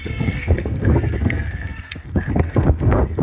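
Footsteps of a group walking on hard-packed dirt, irregular crunching steps, with wind buffeting the microphone and voices talking in the background.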